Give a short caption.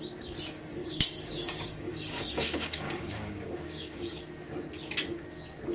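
Utility knife blade scoring around the raft of a 3D-printed ABS part, with several sharp clicks and scrapes as the blade cuts the plastic. Birds chirp in the background.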